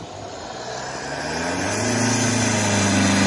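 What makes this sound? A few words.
SUV engine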